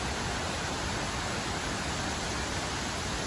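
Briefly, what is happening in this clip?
The Rhine Falls, a large river waterfall, rushing close by: a loud, steady roar of falling water, unchanging throughout.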